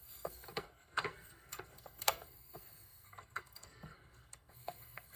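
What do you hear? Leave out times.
Scattered light clicks and taps of small screws and a fuel door mounting plate being handled and screwed together by hand.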